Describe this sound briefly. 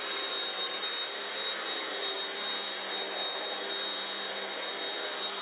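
Vax U87 (Power 7) 2200-watt bagless upright vacuum cleaner running steadily while vacuuming carpet: a constant rush of air and motor with a high steady whine on top.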